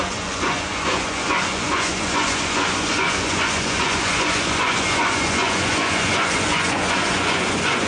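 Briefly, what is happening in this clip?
Steam locomotive R707, a Victorian Railways R class 4-6-4, pulling away under steam with a steady loud hiss of steam escaping around its cylinders.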